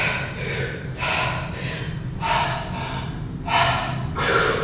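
A man breathing hard and fast from heavy exertion, about five or six forceful breaths roughly a second apart. The exertion comes from a set of 100 kg barbell squats worked close to failure, taken between reps.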